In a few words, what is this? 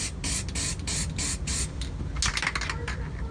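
spray can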